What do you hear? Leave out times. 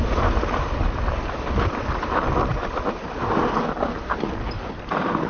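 Wind rumbling on the microphone with rattling and crunching from an electric mountain bike riding over rough trail.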